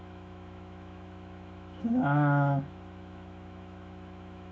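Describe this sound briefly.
Steady electrical mains hum.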